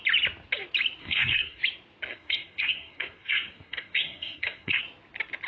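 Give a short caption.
Male budgerigars warbling: a continuous rapid chatter of short chirps, clicks and squeaky notes.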